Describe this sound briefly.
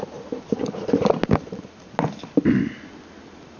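Handling noise as a hand-held electrosmog meter is taken out of a cardboard box and set down on a wooden floor.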